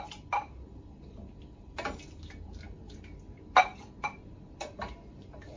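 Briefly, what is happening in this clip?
Scattered light clinks and knocks of a wooden spoon against a stainless steel pot and a glass jar on a glass plate as cherry jam is spooned into the jar; about eight separate strikes.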